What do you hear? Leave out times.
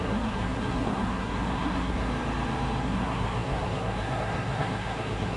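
Diesel engine of a Zoomlion 70-metre truck-mounted concrete pump running steadily, powering the hydraulics that unfold the boom.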